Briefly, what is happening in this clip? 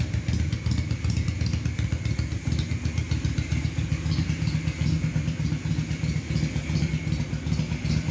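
Yamaha Virago 535's air-cooled V-twin engine running at a steady idle, an even, low, pulsing exhaust note with no revving.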